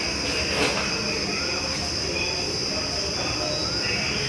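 Steady, unbroken high-pitched insect drone, with faint voices underneath.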